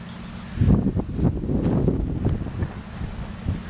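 Wind buffeting the microphone in irregular low rumbling gusts, starting about a second in.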